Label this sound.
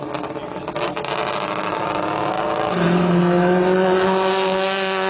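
rally car engine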